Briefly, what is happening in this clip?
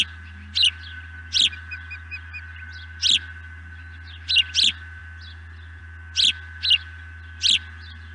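Osprey calling.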